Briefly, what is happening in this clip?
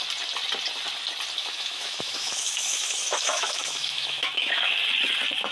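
Potato chunks deep-frying in hot oil in a kadai.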